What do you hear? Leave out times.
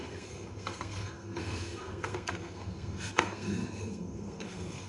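Hands kneading a stiff whole-wheat dough in a plastic bowl: soft squishing and rubbing.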